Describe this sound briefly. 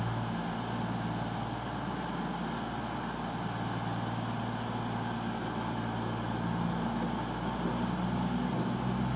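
CrossCountry Class 221 Super Voyager diesel-electric unit's underfloor diesel engines running under power as it pulls away.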